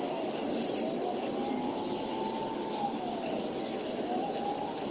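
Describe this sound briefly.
A siren wailing.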